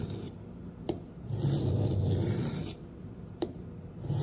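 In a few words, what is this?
knife sharpening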